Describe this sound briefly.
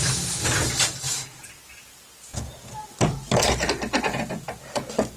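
A traditional Korean wooden lattice window covered with hanji paper is unlatched and pushed open: several bursts of rustling, rattling and wooden knocking as its iron ring latch is worked.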